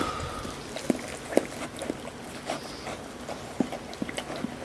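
Mother dog licking her newborn puppies: faint, scattered wet clicks and smacks. A louder sound fades out at the very start.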